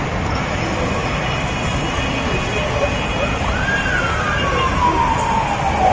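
Steady distant city traffic noise, with a faraway siren in the second half that rises quickly and then falls slowly over a couple of seconds.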